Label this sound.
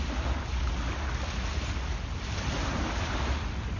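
waves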